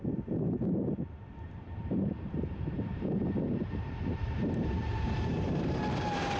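Boeing 777-300's twin jet engines at takeoff thrust as the airliner rolls and lifts off, a loud rumble that grows fuller and hissier about two-thirds of the way through. A high whine slowly drops in pitch as the jet passes. Wind gusts buffet the microphone in the first half.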